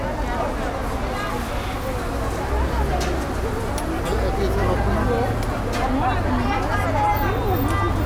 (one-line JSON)
{"title": "IMSS, Blvd A. López Mateos, Obregon, León, Gto., Mexico - Fila para aplicación de la segunda dosis de vacuna contra COVID-19 para adultos mayores de 60 años en el Seguro Social IMSS T1.", "date": "2021-05-31 12:13:00", "description": "The line to get the second dose vaccine to COVID-19 for people over 60 years old at Social Security IMSS T1.\nI made this recording on May 31st, 2021, at 12:13 p.m.\nI used a Tascam DR-05X with its built-in microphones and a Tascam WS-11 windshield.\nOriginal Recording:\nType: Stereo\nEsta grabación la hice el 31 de mayo de 2021 a las 12:13 horas.", "latitude": "21.14", "longitude": "-101.69", "altitude": "1816", "timezone": "America/Mexico_City"}